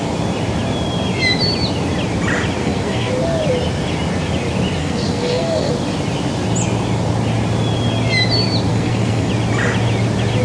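Wild birds singing outdoors in early spring. A songbird sings the same high, warbled phrase twice, about six seconds apart, and a few short, low, hooked calls come in between. Underneath runs a steady low rumble of background noise.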